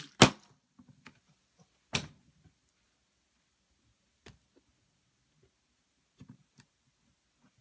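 A large plastic bottle partly filled with water, flipped and landing with a loud thump on a wooden table about half a second in. A second knock about two seconds later, then a few faint knocks.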